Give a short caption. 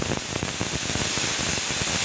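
Pressure cooker whistling: steam blasting out under its weight valve in a loud, steady hiss with a fast sputtering crackle, the cooker venting at full pressure.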